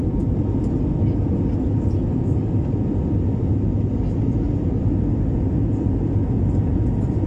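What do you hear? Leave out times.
Airliner's turbofan engines and rushing air heard from inside the cabin beside the wing during the climb after takeoff: a steady, deep rush with a faint even whine on top and no change in pitch.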